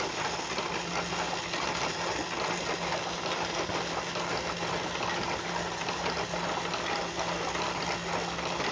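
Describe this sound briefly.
Motor-driven toy model stationary engines built from Duplo and K'nex running steadily, a whirring motor with plastic cranks, rods and gears clattering.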